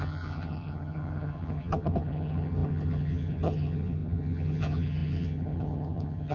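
A low steady rumble under a handful of small, sharp clicks and scratches as a fingernail picks excess Plasti Dip off the edge of a plastic car emblem.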